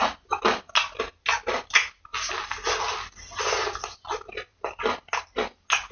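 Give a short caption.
Close-miked crunching and chewing of crisp batter-fried chicken: rapid crackling bites and wet chewing in quick runs with short pauses.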